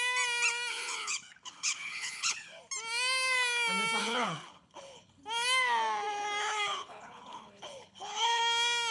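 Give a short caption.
Infant crying hard.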